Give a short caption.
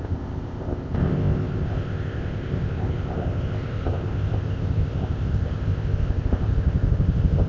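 Street traffic.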